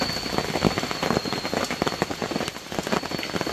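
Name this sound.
rain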